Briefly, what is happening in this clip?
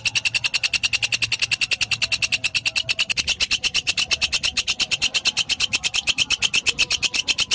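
Walang kecek, a green katydid (bush cricket), stridulating in one continuous train of rapid, evenly spaced high-pitched pulses.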